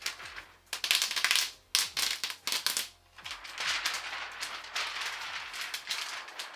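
Protective plastic film being peeled off a TV screen and handled: irregular crackling and rustling in ragged spurts, cutting off abruptly near the end.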